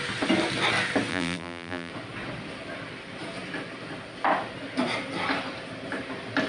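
Metal spatula scraping and tapping in a nonstick frying pan as cooked rice is stirred and tossed with spices: irregular scrapes and clicks, with one louder knock about four seconds in.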